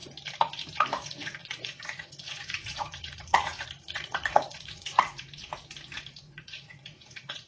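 Batter-coated artichoke pieces frying in moderately hot oil in a stainless steel pot: a steady sizzle full of irregular crackles and sharp pops.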